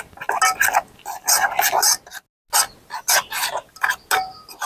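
A utensil scraping and clinking in a small metal camp pot as oatmeal is made: irregular short scrapes and taps, a few leaving a brief metallic ring.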